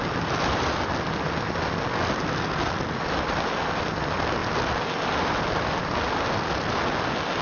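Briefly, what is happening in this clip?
Steady rush of air over an onboard camera on a flying model Twin Otter, mixed with its twin motors and propellers running.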